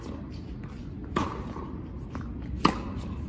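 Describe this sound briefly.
Tennis rally on an indoor hard court.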